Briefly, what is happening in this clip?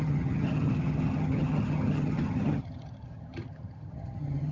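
2017 Harley-Davidson Dyna Street Bob's Twin Cam V-twin, with Vance & Hines Straight Shots slip-on exhausts, idling at a stop.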